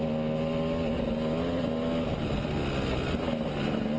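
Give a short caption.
Gas Gas EC300 300cc two-stroke enduro dirt bike engine revving up and down repeatedly as it climbs a rough uphill trail under load, with the pitch rising and falling with the throttle and gear changes.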